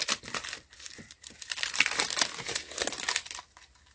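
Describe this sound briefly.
Clear cellophane bag crinkling and rustling in irregular bursts as a paper craft piece is slid into it.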